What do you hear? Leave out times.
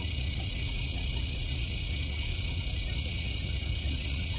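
Cummins ISBe diesel engine of a NefAZ 5299 city bus idling while the bus stands still, heard from inside the passenger cabin as a steady low hum under a constant high hiss.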